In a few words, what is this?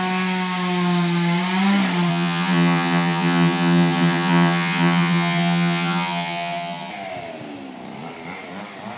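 chainsaw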